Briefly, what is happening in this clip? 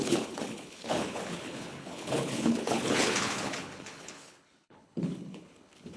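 Plastic ball-pit balls clattering and rustling as a capuchin monkey leaps and scrambles through a pit full of them, with sharp thumps among the rattle.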